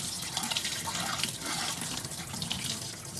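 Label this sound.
water tap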